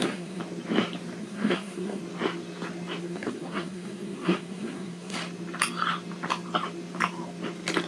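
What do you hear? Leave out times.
Oreo cookies being crunched and chewed close to the microphone, a steady run of short crisp bites and chews.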